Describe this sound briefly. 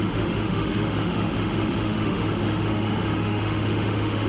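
Heavy diesel engine running steadily under load as a bogged New Holland combine harvester is pulled out of deep soft mud on a tow strap, with a constant low drone.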